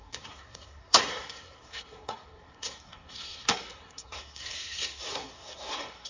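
Knocks and scraping from hands working on a pickup's rust-rotted front fender and wheel well: two sharp knocks stand out, the first the loudest, with lighter taps between and a couple of seconds of scraping and rubbing near the end.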